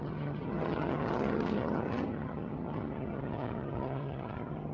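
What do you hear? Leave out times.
Twin-engine F/A-18 Hornet jet flying over, a loud jet roar with a sweeping, hollow whoosh.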